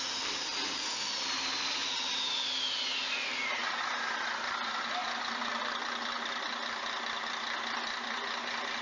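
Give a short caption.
Scania 113 truck's 11-litre six-cylinder diesel engine running steadily, with a high whistle that rises and falls several times.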